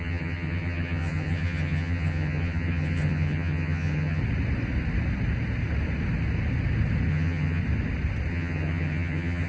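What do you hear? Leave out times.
Steady rush of a river's rapids.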